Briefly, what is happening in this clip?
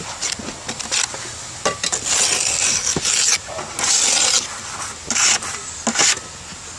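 Steel pointing trowel scraping and smoothing wet cement mortar along the edges of handmade clay barrel roof tiles, a run of short, irregular rasping strokes.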